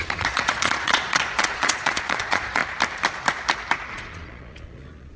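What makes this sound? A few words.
applause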